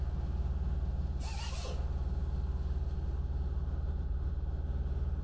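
Steady, loud low machine drone with a fast regular pulse, and a short burst of hiss about a second in.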